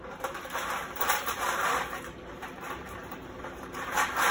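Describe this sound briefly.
Steel chain links clinking and scraping on a steel sheet as the chain is worked into shape.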